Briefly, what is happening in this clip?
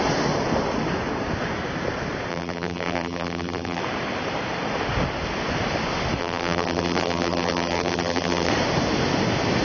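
Sea surf breaking over rocks and washing up a pebble shore.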